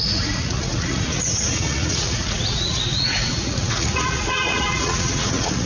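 Outdoor ambience: several short, high-pitched bird chirps over a steady low rumble, with a brief pitched call about four and a half seconds in.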